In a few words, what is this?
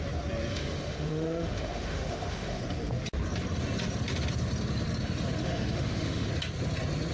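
road noise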